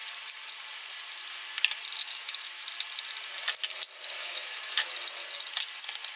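Screwdriver turning out the screws of a plastic side-mirror frame, with light scattered clicks and scrapes of the tool and fingers on the plastic housing over a steady hiss.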